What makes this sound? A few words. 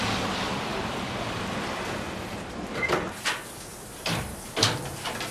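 door lock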